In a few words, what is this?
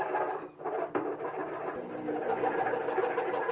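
hand saw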